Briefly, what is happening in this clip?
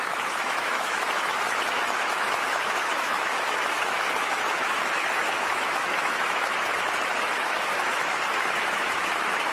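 Audience applauding: a dense, steady round of clapping that holds at an even level.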